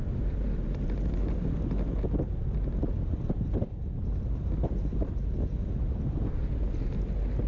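Toyota FJ Cruiser driving a snowy off-road trail: a steady low rumble of the vehicle with wind buffeting the microphone, and scattered short thumps as it jolts over the rough track.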